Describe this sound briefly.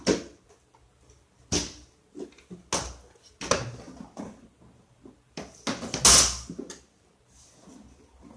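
A series of irregular knocks, clatters and rustles from things being handled.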